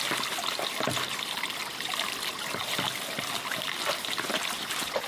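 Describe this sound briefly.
Water trickling and splashing steadily.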